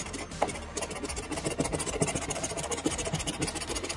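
Scratch-off lottery ticket being scratched with a coin-like token: a rapid run of short rasping scrapes as the coating is rubbed off the play area.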